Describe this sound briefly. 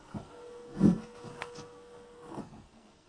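Telephone ringback tone, the caller's side of a ringing line, heard over the phone's speaker.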